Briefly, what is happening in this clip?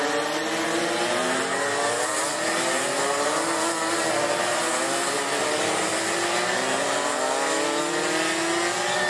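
Several racing kart engines running at once, their pitches climbing and falling over and over as the karts accelerate and lift off through the corners, overlapping one another.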